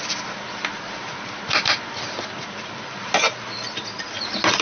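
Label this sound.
knife chopping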